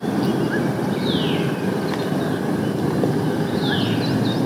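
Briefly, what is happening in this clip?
Wild birds chirping: repeated quick falling calls and a descending trill.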